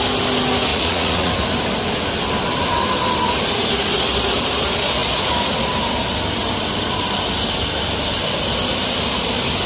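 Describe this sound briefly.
Madrid Metro train running on the rails, with a thin high wheel squeal over the rumble.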